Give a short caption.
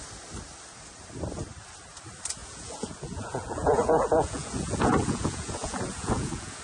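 A man grunting and straining as he hauls a heavy adventure motorcycle around by hand in thick brush, with the vegetation rustling.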